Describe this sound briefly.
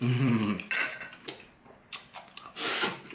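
Ramen being eaten.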